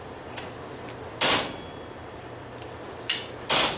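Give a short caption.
Hand hammer striking a steel punch or chisel held against a railroad spike clamped in a vise, as the smith works the face of a lion-head spike knife. The strikes are sharp metallic blows in irregular groups of one to four, some leaving a short high ring.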